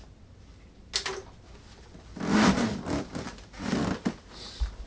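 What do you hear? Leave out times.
A person climbing onto a bed: light steps.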